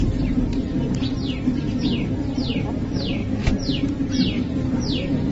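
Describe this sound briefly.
Newborn puppies squeaking.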